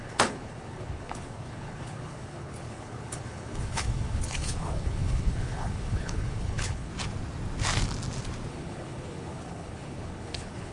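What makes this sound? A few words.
outdoor ambience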